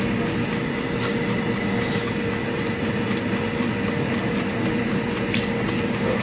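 Necchi air fryer running, a steady fan hum with a faint whine, which stops near the end.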